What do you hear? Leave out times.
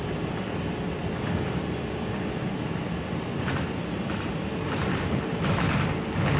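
Interior of a Gillig low-floor city bus under way: steady running noise of the engine and drivetrain.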